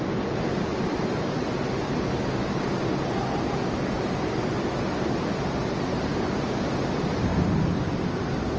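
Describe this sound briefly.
Steady rushing of churned water mixed with the running engine of an amphibious assault vehicle (AAV) as it swims out of a ship's flooded well deck into the sea.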